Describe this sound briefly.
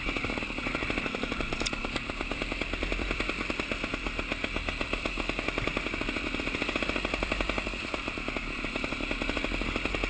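Off-road motorcycle engine running steadily with an even rapid pulse as the bike rides a rough, rocky trail, with rattling from the bike.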